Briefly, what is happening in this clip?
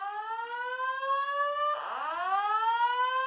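A Simplex fire alarm speaker strobe sounding a slow whoop evacuation tone.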